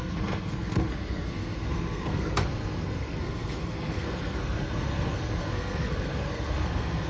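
Furnace blower running steadily, a low rumble of air moving through the ductwork while the system heats. A sharp click about half a second in and a fainter one a couple of seconds later.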